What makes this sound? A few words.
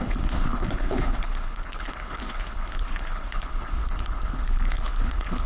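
skis on snow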